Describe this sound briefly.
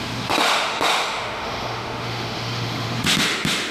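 Aerial fireworks going off: a dozen or more sharp bangs at uneven intervals, some in quick runs of two or three, over a steady background hiss.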